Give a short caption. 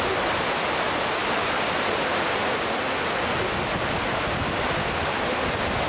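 Fast mountain stream rushing over boulders: a loud, steady rush of white water that starts suddenly.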